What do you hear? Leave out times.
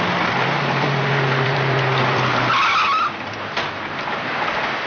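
A car engine running at a steady low pitch that steps up and down a few times, over loud road noise.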